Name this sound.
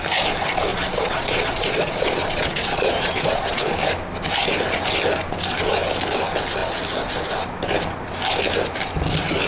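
spoon stirring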